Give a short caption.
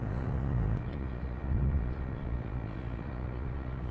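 Wind gusting, rumbling on the microphone.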